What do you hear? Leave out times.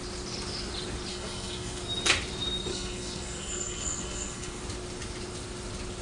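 Koi feeding on floating pellets at the water surface.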